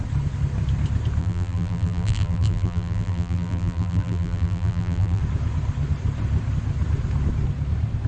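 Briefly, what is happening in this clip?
Boat engine running at low speed, a steady low rumble, with a few faint clicks.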